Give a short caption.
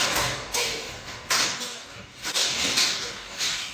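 Dogs eating dry kibble from stainless steel bowls.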